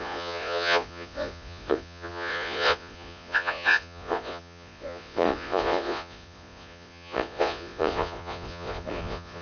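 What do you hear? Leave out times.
Knife cutting and scraping through a slab of chapati dough on a metal plate.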